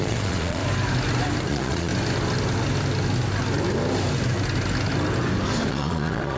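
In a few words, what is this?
race car engine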